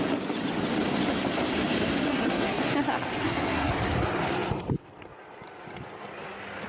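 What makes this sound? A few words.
model train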